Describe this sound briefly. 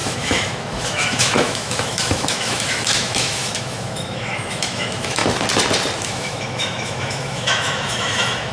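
A small dog scrambling about on a couch and a hardwood floor: scattered clicks, scuffs and knocks.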